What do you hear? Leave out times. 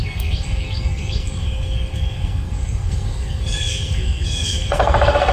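Songbirds singing outdoors, short chirping phrases repeating throughout over a steady low outdoor rumble.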